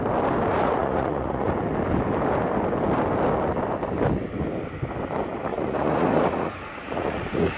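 Wind buffeting the camera's microphone while riding a bicycle, a steady loud rush that dips about two-thirds of the way in and swells again near the end.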